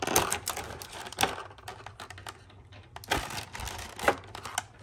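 Small hard-plastic action-figure accessories clicking and clattering as they are handled and spill out of their plastic packaging tray. The quick, irregular clicks come thickest in the first second and a half and again after about three seconds.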